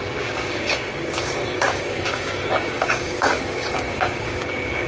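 Metal spoon stirring a thick custard-powder and milk-powder paste in a plastic bowl: soft scraping with irregular light clicks of the spoon against the bowl, the sharpest about three and a half seconds in.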